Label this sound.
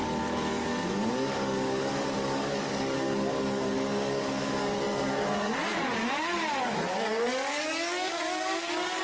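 motorcycle engine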